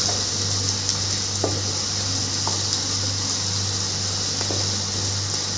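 Chopped onions and green chillies sizzling in hot oil in a nonstick kadhai, stirred with a wooden spatula, with a few light taps and a louder scrape near the end. A steady low hum runs underneath.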